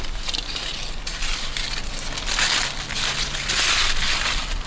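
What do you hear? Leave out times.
Large zucchini leaves and stems rustling and crinkling as hands push through the plants, in a few short bursts.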